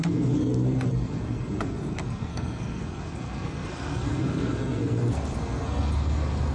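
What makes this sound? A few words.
traffic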